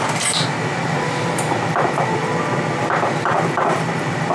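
Fork and plastic measuring spoon clinking against a small metal pot and a ceramic bowl while orange juice is stirred into icing sugar, a handful of scattered clinks, most of them in the second half. Under them runs the steady hum of the air fryer baking.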